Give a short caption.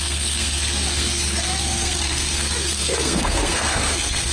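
Steady rush of water from splash-pad fountains and a churning jetted pool.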